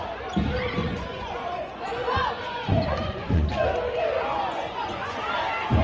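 A basketball being dribbled on a hardwood gym floor, a few separate thumps, over the chatter of spectators' voices.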